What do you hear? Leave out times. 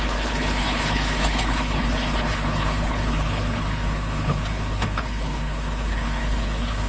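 Diesel engine of a Mahindra 1626 compact tractor running steadily while it powers the backhoe, with a few faint ticks and scrapes on top.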